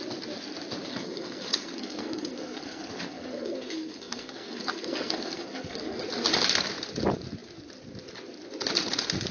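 A loft of domestic Manbij pigeons cooing, many low coos overlapping without a break, with a couple of sharp knocks about six and a half seconds in.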